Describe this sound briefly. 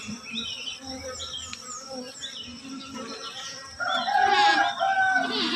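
Small birds chirping in quick, short repeated notes over the hum of Asian honeybees on an open hive comb.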